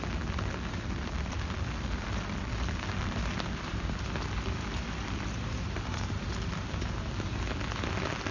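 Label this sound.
rain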